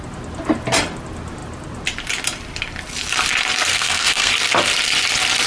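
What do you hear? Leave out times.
An egg fries in a small cast-iron skillet.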